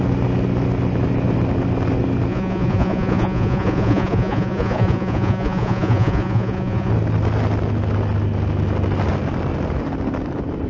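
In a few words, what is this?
motorcycle engine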